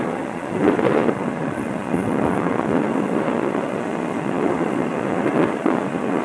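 Double-stack intermodal freight train rolling past: a steady rumble of steel wheels on rail, with brief sharper clanks about half a second in and again near the end.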